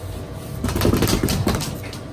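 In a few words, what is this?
plastic pipe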